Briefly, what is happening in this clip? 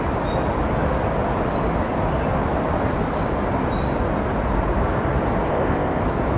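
Small birds chirping and twittering in short, faint calls, scattered throughout, over a steady background hiss of outdoor ambience.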